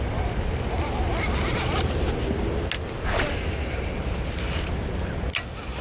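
Two sharp clicks about two and a half seconds apart as the body-worn action camera is handled and repositioned, under a low steady rumble on the microphone.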